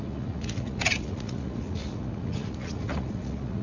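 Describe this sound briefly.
Knife scraping and cutting along a yellowtail snapper on a plastic cutting board, in short, irregular strokes.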